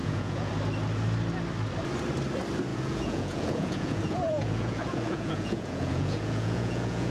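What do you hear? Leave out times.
A 4x4's engine running under load, heard from inside the cab as it drives over a rough muddy track. Its pitch steps up and down as the revs change.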